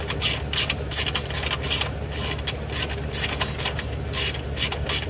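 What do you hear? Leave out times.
A short hand ratchet with a 15 mm socket clicking rapidly as it tightens an alternator mounting bolt.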